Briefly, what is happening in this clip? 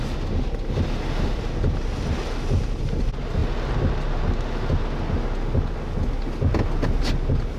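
Hurricane wind and heavy rain, gusts swelling and easing, with wind buffeting the microphone as a steady low rumble.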